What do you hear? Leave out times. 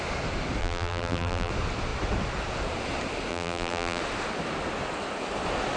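Ocean waves breaking and washing up on a sandy beach, swelling and easing in turn, with wind buffeting the microphone.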